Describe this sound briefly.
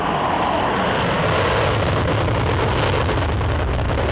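Twin jet engines of F/A-18 Hornet fighters running loud and steady as the jets move along the runway. The level swells and eases slightly a few times.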